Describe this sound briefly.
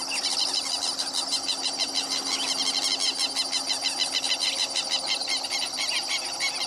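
A dense, continuous chorus of rapid high chirps and trills from wild animals, with a faint steady hum underneath.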